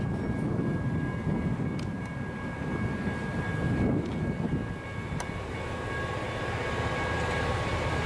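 Approaching diesel freight locomotive running, heard as a steady low rumble mixed with wind buffeting the microphone.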